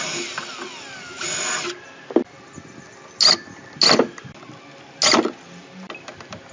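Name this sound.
impact driver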